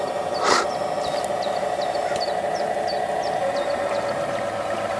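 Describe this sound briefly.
Radio-controlled model fireboat running on the water: a steady, slightly warbling whine.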